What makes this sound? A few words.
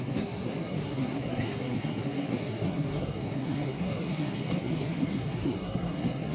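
train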